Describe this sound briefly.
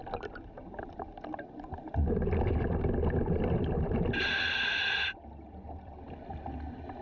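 A scuba diver breathing underwater through a demand regulator.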